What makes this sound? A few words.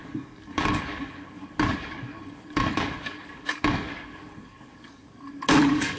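gunshot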